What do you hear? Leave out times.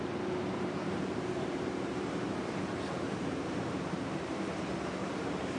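Steady hum and rush of ventilation fans.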